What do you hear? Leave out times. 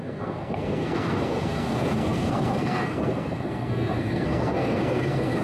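Engines of racing powerboats running at speed: a steady drone with wind on the microphone.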